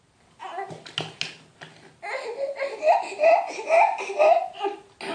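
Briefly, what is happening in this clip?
Laughter.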